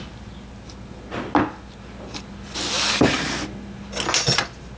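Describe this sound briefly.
Metal parts of an arbor press being handled, clinking and knocking.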